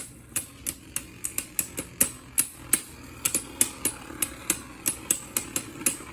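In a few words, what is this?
spinning top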